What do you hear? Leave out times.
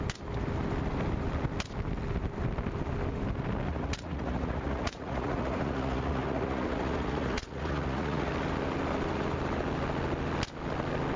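Steady helicopter engine and rotor noise heard from the open cabin door, with a string of single shots from semi-automatic AR-style rifles fired downward at hogs.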